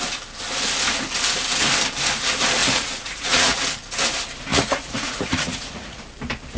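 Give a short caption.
Irregular rustling in waves with light taps and knocks, the noise of materials being handled on a craft table.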